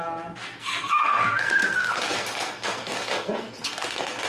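A small terrier's short high-pitched whine about a second in, rising and then falling. Around it, footsteps and the dog's claws tap and shuffle on the tiled floor.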